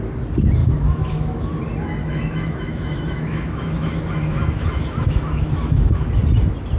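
Outdoor ambience: wind buffeting the microphone in short low rumbles, loudest about half a second in and again near the end, over a steady low hum and faint high chirping.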